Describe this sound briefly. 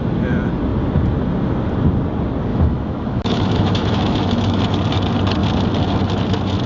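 Steady road noise of a car being driven, heard from inside the cabin.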